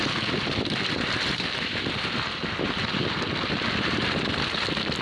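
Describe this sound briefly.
Tyres of a Lapierre electric mountain bike crunching over loose stones at speed, with wind rushing on the microphone and constant rattling from the bike on the rough track.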